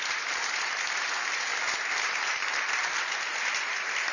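Audience applauding steadily in a large stone-walled hall.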